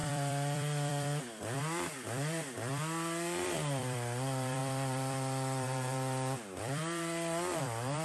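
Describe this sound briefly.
Two-stroke chainsaw cutting through a log, running at high revs under load with short dips and rises in pitch as the throttle is eased and opened.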